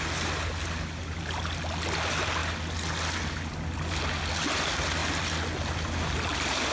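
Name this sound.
water waves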